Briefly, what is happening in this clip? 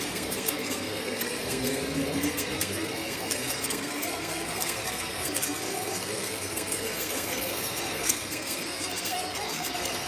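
Automatic spiral stone bead milling machine running: a steady mechanical noise with a dense clatter of many small clicks as stone beads are ground between its diamond plates and spill out.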